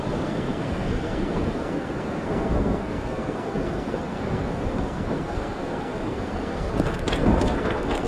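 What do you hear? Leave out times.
Mountain river water rushing steadily over rocks, with wind buffeting the microphone.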